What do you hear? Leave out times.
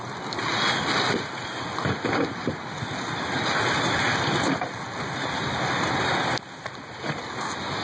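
Pigs feeding in dry corn stalks and husks: scattered crunching and cracking as they root and chew, over a steady rushing noise that grows louder.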